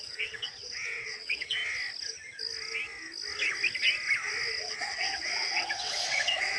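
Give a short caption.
Red-vented bulbul nestlings begging: many rapid, high chirps coming in uneven bursts. Beneath them runs a steady, high insect buzz.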